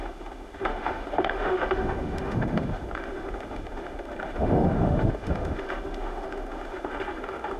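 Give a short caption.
Loaded touring bicycle rolling slowly over rough asphalt, heard from a camera mounted on the bike.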